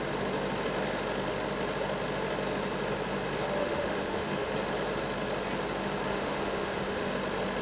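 Large thin-kerf band sawmill running steadily, its blade cutting through a cypress log: an even machine hum under the noise of the cut.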